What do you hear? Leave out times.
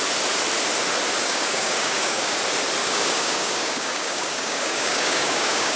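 Water rushing steadily down an icy waterfall, heard from its base.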